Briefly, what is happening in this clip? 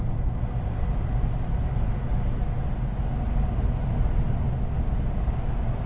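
In-cab sound of a DAF CF 450 truck.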